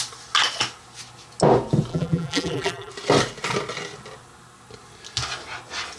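A short hiss, then a small metal baking pan and utensils clattering and clinking on a work surface as dough is set onto the pan. There are two sharper knocks, about one and a half and about three and a half seconds in, with lighter clicks between them.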